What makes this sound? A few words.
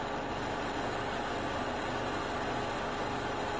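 background hum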